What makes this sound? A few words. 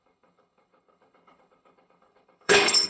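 bolt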